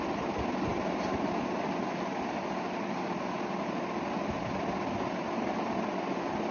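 A steady low mechanical drone.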